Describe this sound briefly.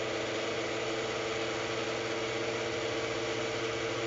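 Elite personal blender's motor running steadily at full speed, blending fruit and juice into a smoothie; the motor runs only while the cup is held pressed down and twisted onto the base.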